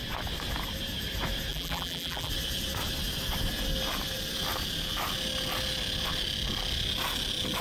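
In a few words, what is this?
insects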